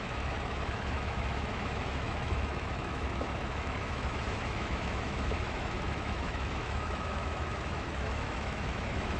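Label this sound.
tow truck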